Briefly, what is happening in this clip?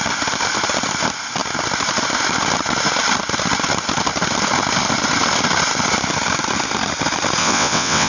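Ground fountain firework burning.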